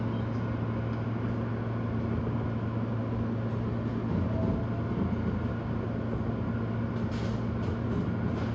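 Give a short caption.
Steady electrical hum and equipment noise of a standing New York City subway car with its doors open, broken by scattered sharp clicks and knocks.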